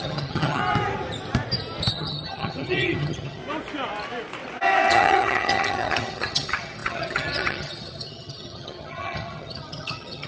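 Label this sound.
basketball game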